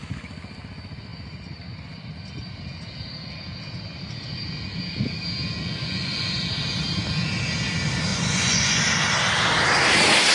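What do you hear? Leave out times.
Jet airliner on a very low pass: its engine whine grows steadily louder as it approaches.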